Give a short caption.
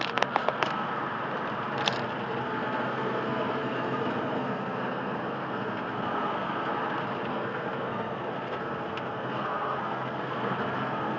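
Steady engine and road noise of a semi truck cruising on the highway, heard inside the cab.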